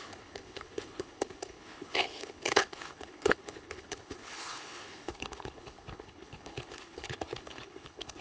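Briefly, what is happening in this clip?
Wet, sand-caked hiking shoes being handled up close: scattered scrapes, crinkles and knocks of the shoe uppers and laces.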